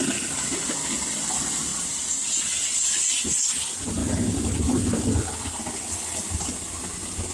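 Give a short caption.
Shotcrete being sprayed from a hose nozzle with compressed air: a steady rushing hiss of air and wet concrete hitting a rebar-and-wire form.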